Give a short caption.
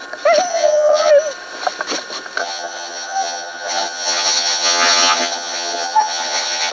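A team of harnessed husky-type sled dogs whining and howling in wavering, overlapping calls while the team stands stopped, the sound of dogs eager to run again.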